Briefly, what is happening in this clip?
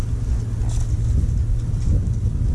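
Electric trolling motor running with a steady low hum and rumble, holding the boat against the bank.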